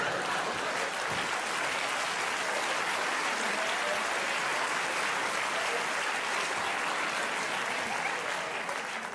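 Theatre audience applauding, a dense, steady clapping that dies away near the end.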